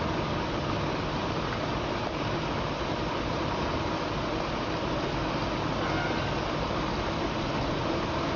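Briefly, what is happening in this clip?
Steady hiss of heavy rain and road traffic on flooded streets.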